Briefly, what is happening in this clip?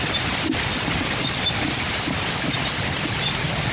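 Heavy rain falling steadily.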